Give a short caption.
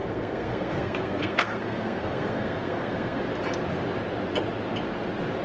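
Scattered sharp metallic clinks of a hand tool working a steel mounting-bracket tab, about seven over the stretch, one ringing briefly, over a steady background hum.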